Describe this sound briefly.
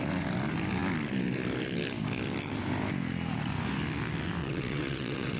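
Motocross dirt bike engines revving hard as several bikes pass and take a jump one after another, the engine pitch rising and falling as the riders work the throttle.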